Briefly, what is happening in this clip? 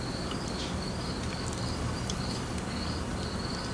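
Crickets chirping steadily in a pulsing rhythm, with a faint low hum beneath.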